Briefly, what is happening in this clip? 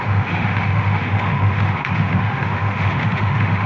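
Sliced shallots and chilli spice paste sizzling in a little hot oil in a wok while being stir-fried with a spatula, over a steady low hum.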